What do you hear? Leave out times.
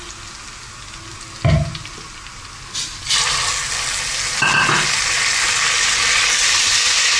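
Green chilli and garlic paste frying in hot oil in a pressure cooker.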